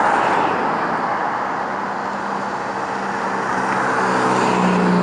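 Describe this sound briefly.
Road traffic passing close by, four vehicles in turn, each swelling up and fading away.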